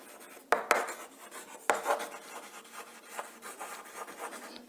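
Chalk scratching on a blackboard as a word is written, with a few sharp taps where the chalk strikes the board.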